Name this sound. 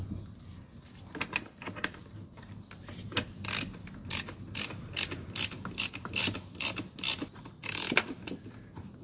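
ratchet wrench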